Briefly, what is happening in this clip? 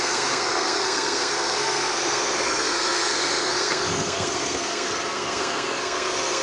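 Mini high-pressure washer running steadily: the electric pump motor hums under the hiss of the water jet spraying the scooter.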